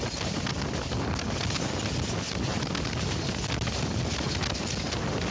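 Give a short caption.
Loud wind buffeting the microphone at an open window of a moving train, over the steady rumble of the train running on the rails.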